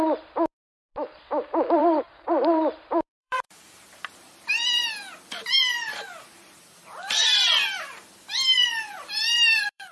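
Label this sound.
kitten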